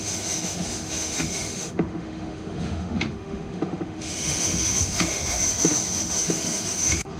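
Fishing reel being cranked hard against a fish on the line, a fast high whirring rattle of the reel's gears. It comes in two spells, stopping about two seconds in, starting again about four and a half seconds in and stopping near the end.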